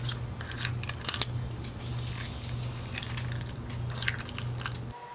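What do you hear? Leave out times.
Plastic spoon scraping and digging fishbowl slime, clear sticky slime packed with small beads, out of a plastic container: irregular crunching and clicking.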